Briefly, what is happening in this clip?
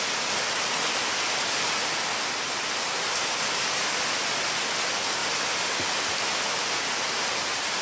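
A steady, even hiss like rushing water.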